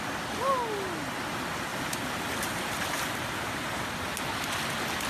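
Ocean surf washing steadily against the rocks, with one short voice sliding down in pitch about half a second in.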